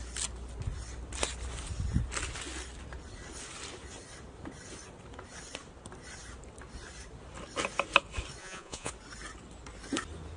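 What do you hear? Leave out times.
An onion being cut with a knife on a wooden chopping board and its dry, papery skin peeled and torn off by hand.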